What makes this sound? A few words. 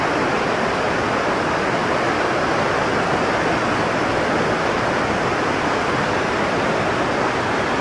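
river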